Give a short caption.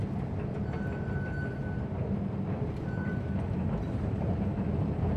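Steady mechanical rumble of escalator machinery inside an underground metro station.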